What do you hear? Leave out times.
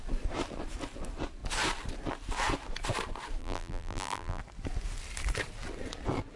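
Close-up chewing of powder-coated soft shaved ice.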